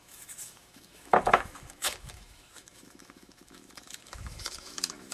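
Handling noises on a wooden workbench while masking tape is handled: a sharp knock about a second in, a smaller click soon after, and a dull thump near the end.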